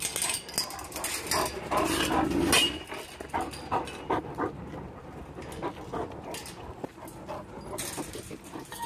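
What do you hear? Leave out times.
Big dogs vocalising at a chain-link gate.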